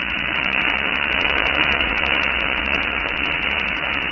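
Uncooked rice grains pouring in a steady stream from a metal tumbler into a pot, landing on the heap of rice already inside, with a continuous even hiss.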